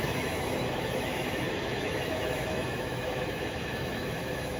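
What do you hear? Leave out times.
Long freight train of intermodal container wagons rolling steadily past on the rails.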